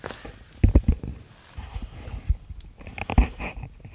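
Handling noise from a phone camera being moved and set down on the floor: several dull thumps and knocks with rubbing against the microphone.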